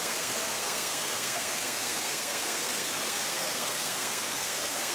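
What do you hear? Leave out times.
Steady, even rushing of water, its level unchanging throughout.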